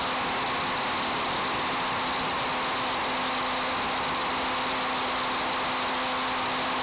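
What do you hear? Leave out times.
RC model airplane's motor and propeller running steadily in flight, heard from a camera on the plane: a steady drone with a rush of wind noise.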